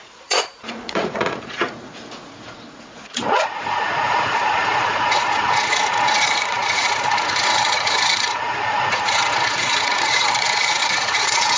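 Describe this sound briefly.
A wood lathe running steadily.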